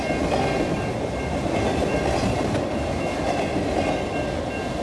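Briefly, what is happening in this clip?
Freight train cars rolling steadily past, their wheels clicking and rumbling over the rails.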